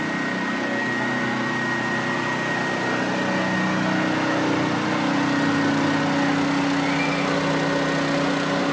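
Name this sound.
engine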